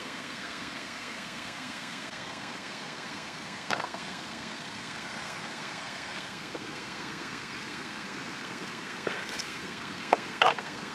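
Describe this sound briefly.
Steady rush of a flowing stream.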